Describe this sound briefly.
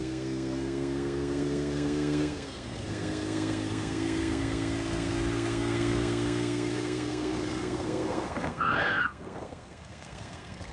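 Motorcycle engine running while riding along a dirt track, with a rushing wind noise on the microphone.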